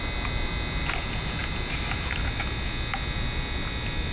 bicycle-parking area
愛知 豊田 noize
15 July